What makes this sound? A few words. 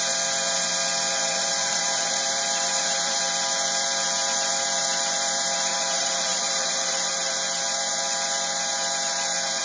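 bench grinder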